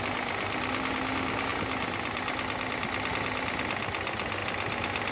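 Hino J08C inline-six diesel engine running steadily with a knock, which the mechanic traces to cylinders 1 and 2. He judges those two pistons nearly seized and not making pressure, after the engine overheated, with back compression (blow-by) present.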